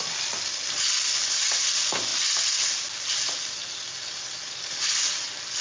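Food in a sauce sizzling in a frying pan while being stirred with a wooden spoon, the hiss swelling in surges as it is turned, with a few light knocks of the spoon against the pan.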